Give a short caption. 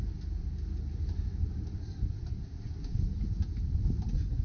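Wind buffeting the microphone: a loud, uneven low rumble throughout.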